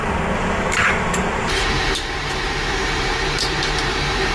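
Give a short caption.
A few light clicks and ticks.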